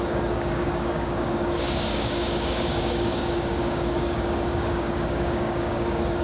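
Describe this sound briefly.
Semboku 7020-series electric train running between stations, heard from on board: a steady rumble of wheels on rail with a steady hum.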